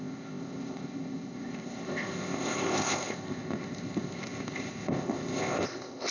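Kayak out on the water: water and wind noise over a steady low hum, with two swishes from the paddle and a sharp knock about four and a half seconds in. The hum cuts off suddenly about five and a half seconds in, followed by a few clicks.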